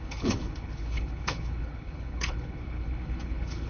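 A few light metallic clicks about a second apart as the radiator filler cap of a Mazda T3500 engine is handled after a coolant-level check, over a steady low hum.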